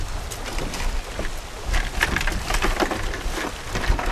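Plastic bags crinkling and rustling as they are handled, in quick crackly bursts that thicken about two seconds in and again near the end, over steady wind buffeting the microphone.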